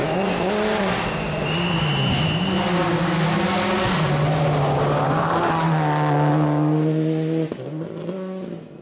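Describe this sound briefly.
Peugeot Cosworth rally car's engine revving hard, its pitch rising and falling again and again with throttle and gear changes as it draws closer.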